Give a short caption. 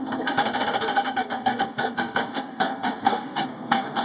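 Miniature live-steam locomotive running along the track: a steady hiss of steam.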